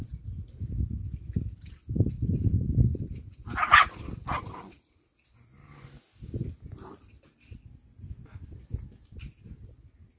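Puppies play-fighting, with irregular low rumbling sounds through the first half and a short, high puppy yelp about four seconds in, followed quickly by a second one.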